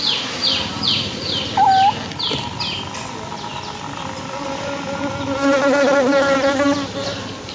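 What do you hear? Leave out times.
Wild animal calls.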